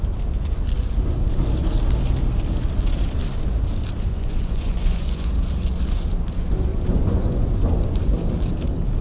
Brussels, Belgium - Discarded VHS tape fluttering in the wind
This old factory is now completely full of discarded junk, including quite a lot of VHS tape, which has in time unwound itself from its containment, and dissipated throughout the building in long, fluttery drifts. Because so much of the glass from the windows is missing inside the derelict building, the wind rips right through the space, shaking all the things in its path; loose panes of glass, heavy doors that hang in their frames, and the VHS tape that has been left lying around.
21 June 2013, 14:30